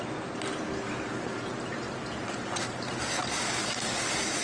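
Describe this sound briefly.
Steady trickle and drip of an aquarium filter with a faint hum and a few light clicks.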